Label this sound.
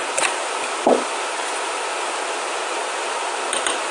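computer mouse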